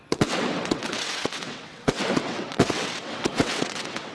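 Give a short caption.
Aerial fireworks display: fireworks shells launching and bursting in quick succession, with dense crackling between the bangs.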